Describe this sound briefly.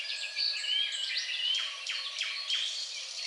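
Several songbirds singing at once: a dense chorus of quick chirps, rapid trills and short whistles that overlap without a break.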